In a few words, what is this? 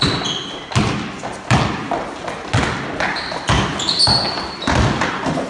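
basketball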